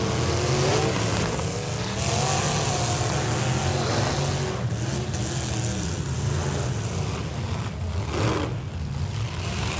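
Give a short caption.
Several economy-class V8 demolition derby cars running and revving hard together, their engine pitches rising and falling as they push and ram one another.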